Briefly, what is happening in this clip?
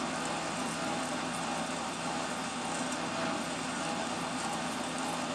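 Metal lathe running with a steady hum, its cutting tool working into a spinning steel bar with a hissing cutting noise.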